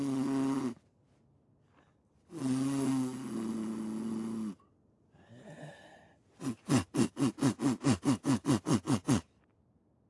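A man's wordless comic vocal sounds: a short hummed grunt, a longer two-pitched hum, a breathy puff, then a quick run of about a dozen short falling vocal bursts, roughly four a second, that sounds like snoring.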